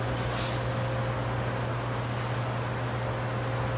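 Room tone: a steady low hum and hiss with a faint steady higher tone, and a few faint clicks near the start and again near the end.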